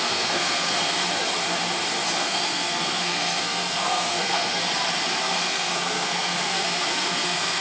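Steady hiss of steam escaping from a steam locomotive standing at the platform, even and unbroken throughout.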